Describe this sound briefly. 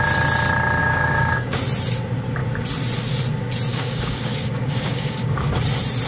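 GSI Creos Procon Boy PS290 trigger airbrush spraying primer in a run of short hissing bursts with brief pauses between them.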